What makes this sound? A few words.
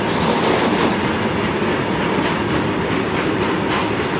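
freight train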